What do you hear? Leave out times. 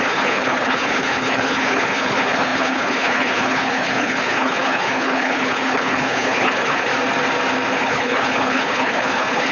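Vertical milling machine running steadily with an end mill cutting clearance into a metal part, a constant machining hum with a steady tone throughout.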